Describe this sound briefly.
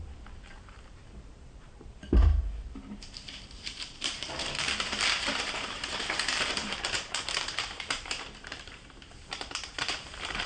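Spatula scraping and thudding against a glass mixing bowl as batter is folded.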